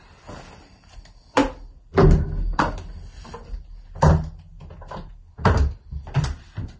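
A series of about seven knocks and thuds at uneven intervals, the loudest a little over one and a half seconds in, like a door and other things being handled in a room.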